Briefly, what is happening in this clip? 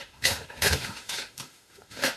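Plastic snack bag being torn open and handled, with irregular crinkling and crackling throughout.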